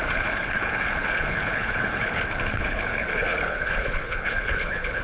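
Skateboard wheels rolling steadily over a concrete path, with a sharp click about three seconds in.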